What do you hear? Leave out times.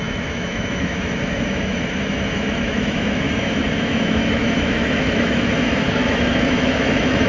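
Ventilation unit's electric motor and direct-drive plug fan run up on a variable-frequency drive.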